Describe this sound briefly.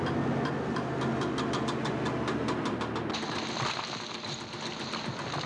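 Heavy construction machinery at a rock cut: diesel engines running while a machine-mounted rock breaker hammers into rock.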